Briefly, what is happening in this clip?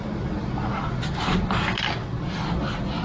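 A steady low hum.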